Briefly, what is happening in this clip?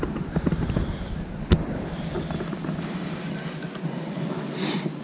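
Handling noise as a small yellow perch is reeled in and lifted on a light rod with a spincast reel.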